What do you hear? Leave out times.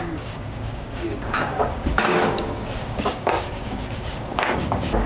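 Hotteok dough rounds set down on a flat steel griddle by plastic-gloved hands.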